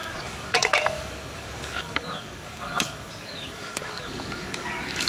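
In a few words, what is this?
chicks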